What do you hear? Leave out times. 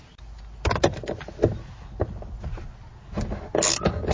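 Hand ratchet clicking in rapid runs as it backs out the seat belt's upper anchor bolt.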